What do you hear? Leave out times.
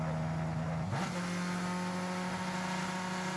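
Rally car engines: an engine revving up and down.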